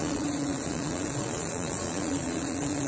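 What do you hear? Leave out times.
Jet engines of heavy Air Force tankers, among them a taxiing KC-10 Extender, running steadily at taxi power. They make an even rushing noise, with a low hum that keeps breaking off and coming back.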